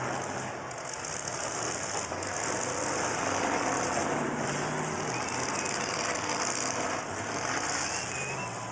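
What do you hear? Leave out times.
Demolition-derby truck engine heard from inside the cab, revving up and easing off repeatedly.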